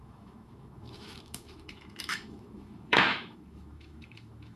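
Light handling sounds on a wooden desk as swatch cards and a fountain pen are picked up and moved: a few small clicks and taps, then one brief louder scrape about three seconds in.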